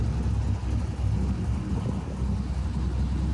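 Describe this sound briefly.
Cammed LS1 V8 (233/239 camshaft) in a Nissan S14 drift car idling, a steady low-pitched engine sound with a choppy, pulsing low end.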